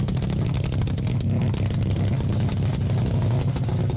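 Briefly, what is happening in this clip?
A loud engine running steadily, its pitch stepping slightly up and down a couple of times.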